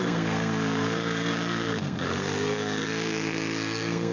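Off-road vehicle engine running hard at high revs through mud. About halfway through, the revs drop sharply and climb straight back up.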